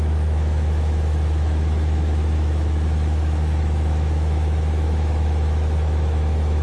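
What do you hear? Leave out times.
Steady, loud, low engine drone with several constant tones, unchanging throughout.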